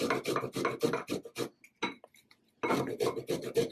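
Peeled fresh ginger root being grated on a flat metal hand grater, in quick back-and-forth strokes of about six a second, with a pause of about a second in the middle.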